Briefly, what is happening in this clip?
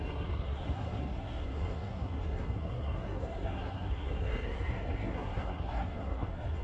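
Busy street ambience: a steady low rumble of traffic with background voices.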